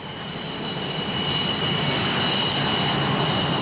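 Convair F-106 Delta Dart's J75 turbojet at takeoff power as the fighter lifts off. The sound builds over the first second or so, then holds as a steady rush with a high whine over it.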